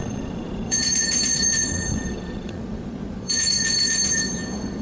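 Altar bells rung at the elevation of the consecrated host: a jingling ring about a second in and another about three and a half seconds in, each starting sharply and fading away over about a second.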